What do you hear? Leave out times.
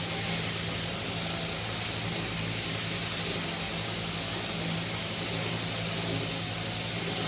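Electric sheep-shearing machine, its handpiece driven from an overhead motor, running steadily while cutting through a sheep's fleece: a constant low hum with a thin high whine.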